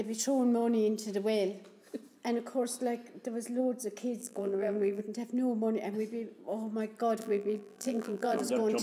Tobar Íosa, Cahir Abbey, Co. Tipperary, Ireland - Mary Tobar Íosa
Mary from Cahir recalls her memories of the holy well Tobar Íosa near Cahir Abbey. Recording as part of the Sounding Lines Visual Art Project by Claire Halpin and Maree Hensey which intends to isolate and record unusual and everyday sounds of the River Suir in a visual way. Communities will experience a heightened awareness and reverence for the river as a unique historical, cultural and ecological natural resource. The artists will develop an interactive sound map of the River which will become a living document, bringing the visitor to unexpected yet familiar places.
21 March, 12:00